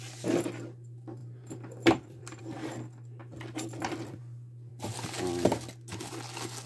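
Handling sounds on a wooden desk: scattered knocks and clicks, one sharp click about two seconds in, as a CB radio's power cord and hand microphone with its metal plug are set down. Plastic packaging crinkles from about five seconds in. A steady low hum runs underneath.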